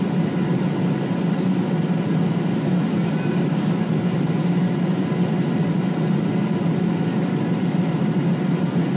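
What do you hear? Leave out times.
Steady cabin roar inside a Boeing 777-300ER on descent, engine and airflow noise heaviest in the low range.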